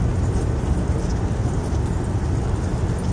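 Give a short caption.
Shoes of a long column of uniformed officers marching on a paved street, many footsteps blending into a shuffle, over a steady low rumble.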